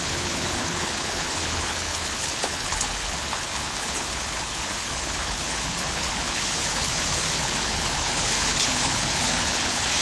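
Rain falling steadily on a concrete path, an even hiss, with a few sharp ticks scattered through it, the loudest near the end.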